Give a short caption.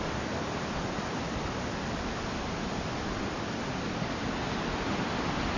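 Steady rushing roar of a large waterfall.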